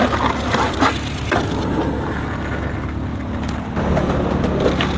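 Skateboard clacking and scraping against a concrete ledge during a trick: a few sharp clacks in the first second and a half, the loudest about one and a half seconds in, and another near the end. A steady low hum runs underneath.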